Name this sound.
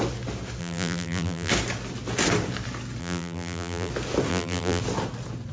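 plastic bag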